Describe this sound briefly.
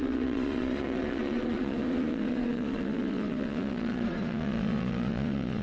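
Sport motorcycle engine running continuously, its pitch slowly rising and falling with the throttle.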